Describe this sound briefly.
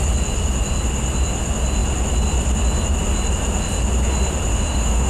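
Room tone in a pause of speech: a steady low hum with a thin, steady high-pitched whine over it, and a faint high tone pulsing at an even pace.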